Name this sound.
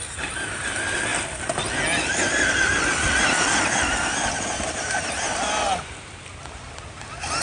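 RC truck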